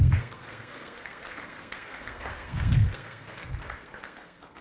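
Audience applauding, fading away near the end, with two dull, deep thumps, one at the start and one about three seconds in.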